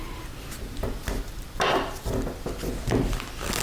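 A deck of tarot cards handled against a wooden table: a few soft taps and rubs, then a quick rush of card shuffling starting near the end.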